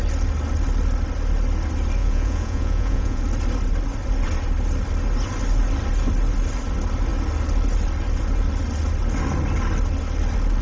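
Twin John Deere diesel engines of a 26-foot towboat running steadily, a low rumble.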